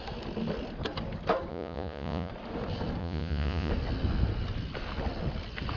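Mountain bike rolling fast down a dirt singletrack: a steady low rumble of tyres on the trail and wind buffeting the microphone, with a few sharp clicks and knocks from the bike over bumps.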